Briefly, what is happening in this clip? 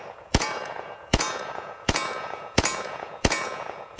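Heckler & Koch Mk23 .45 ACP pistol fired unsuppressed in a steady string.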